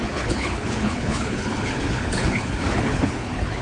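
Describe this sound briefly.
Freight train of loaded refrigerated boxcars rolling past at a grade crossing, a steady low rumble and clatter of steel wheels on the rails.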